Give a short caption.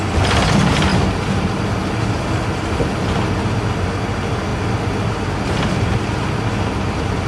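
Isuzu Erga Mio bus's inline-six diesel engine running steadily while the bus drives, heard from inside the cabin with road noise.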